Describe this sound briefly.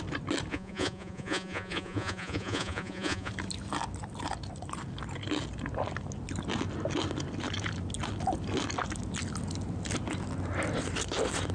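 Close-miked chewing and wet mouth sounds of someone eating raw fish sashimi and nigiri sushi.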